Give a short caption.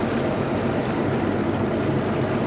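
Seawater rushing and splashing against the side of a sportfishing boat, with the boat's engine humming steadily underneath.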